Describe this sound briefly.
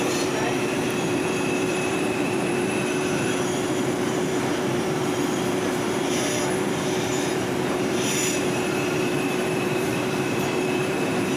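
An R142 subway car running at speed through a tunnel, heard from inside the car: a steady roar of wheels on rail with a constant electric hum. High wheel squeals flare up several times along the way.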